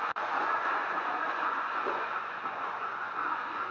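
Pool water splashing and rushing around a dog's legs as it wades through the shallows, a steady wash of water noise with a brief dropout just after it starts.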